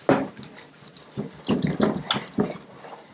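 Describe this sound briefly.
A long knife slicing through a juicy smoked chuck roast on a cutting board.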